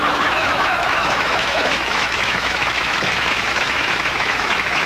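Studio audience applauding: a steady, even wash of clapping.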